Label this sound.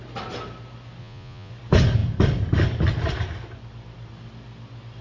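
barbell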